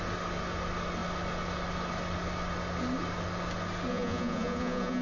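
Steady hum and hiss of the videoendoscopy equipment during a laryngeal examination, with a short sustained vowel from the patient, held on one pitch for about a second near the end, as the vocal folds are examined on phonation.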